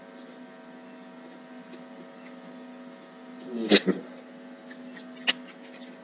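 Steady electrical mains hum, broken by a few short sharp clicks about three and a half seconds in and one more about a second and a half later, likely computer mouse clicks.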